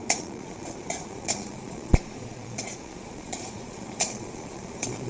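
Metal spatula knocking and scraping against a metal wok while stir-frying sliced onions and green chillies in oil: irregular sharp clicks about once a second, one louder knock about halfway through.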